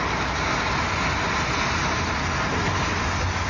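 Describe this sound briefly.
Road noise heard inside a moving car.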